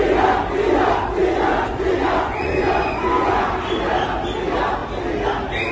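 A crowd of many voices shouting together, starting abruptly just after the opening.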